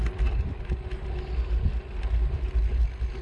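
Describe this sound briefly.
Wind buffeting the microphone of a camera on a moving bicycle, a heavy gusty rumble.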